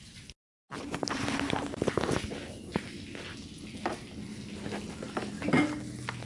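Irregular light clicks, knocks and rattles, one sharper knock near the end, over a faint low hum, after a brief dropout to silence about half a second in.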